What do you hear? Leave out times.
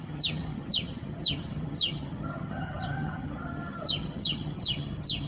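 Baby chick peeping.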